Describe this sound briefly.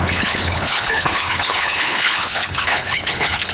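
Hydraulic excavator's diesel engine running steadily while it works a scrap magnet.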